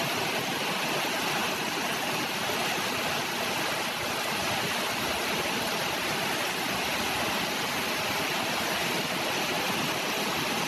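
Very heavy rain pouring down in a steady, loud hiss, with vehicles driving through floodwater on the road and throwing up spray.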